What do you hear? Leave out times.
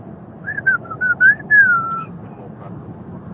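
A man whistling a tune in four short phrases, over the steady low hum of a car cabin's road noise.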